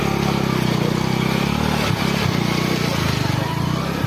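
Motorcycle engine running steadily while riding, under an even hiss of wind and road noise.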